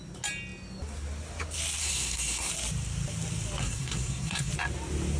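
Minced ginger sizzling as it is spooned into hot oil in a cast iron pan. The sizzle starts about one and a half seconds in, with a few light clinks of the metal spoon against the pan near the end.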